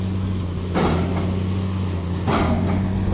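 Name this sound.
piling rig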